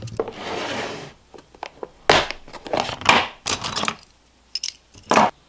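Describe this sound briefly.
A clear plastic organiser box handled on a wooden workbench: slid across the bench, its snap clasp clicking open, and loose steel draw latches clinking and rattling inside, in a few separate clatters.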